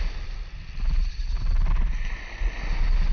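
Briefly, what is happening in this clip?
Wind buffeting the microphone, a low rumble that swells and fades in gusts, over small waves washing up on the beach.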